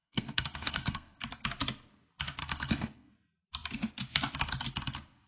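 Typing on a computer keyboard: four runs of quick keystrokes with brief pauses between them.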